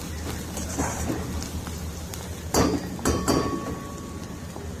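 Chopped onions sizzling in hot oil in a stainless-steel kadhai, a steady crackling hiss, being fried until lightly golden. About three seconds in come two or three sharp metallic clinks against the pan.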